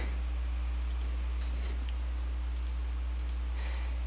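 A few faint computer mouse clicks over a steady low electrical hum, as Excel's Goal Seek dialog is opened.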